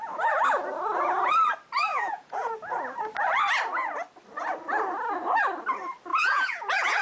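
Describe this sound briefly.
A litter of two-week-old puppies whining and yelping, many short, high cries overlapping one another without a pause.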